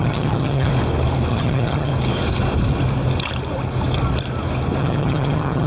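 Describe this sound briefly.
Ocean water sloshing and splashing against a camera held at the surface by a swimmer, with a steady low hum under it and a few brief drops where the water washes over the microphone.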